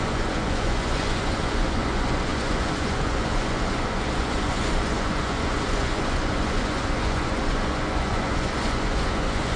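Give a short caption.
A ferry under way: a steady rush of water along the hull and wake, with wind buffeting the microphone, over a faint steady hum from the ship's engines.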